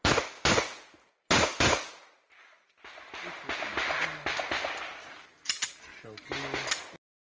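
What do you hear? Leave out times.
CZ pistol shot in quick pairs during an IPSC stage: bunches of sharp reports with pauses between them as the shooter moves to new positions.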